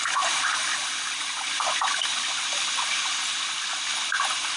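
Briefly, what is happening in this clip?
Small wavelets lapping at a lakeshore: faint, scattered little splashes and drips.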